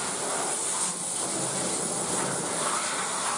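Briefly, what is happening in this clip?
Hand-held sink spray nozzle hissing steadily as a hard jet of water splashes over a whole catfish on a wooden chopping block and off the stainless steel sink.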